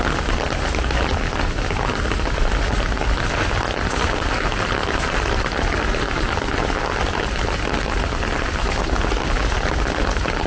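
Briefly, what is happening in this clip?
Steady rainfall, an even hiss with a dense patter of individual drops hitting surfaces.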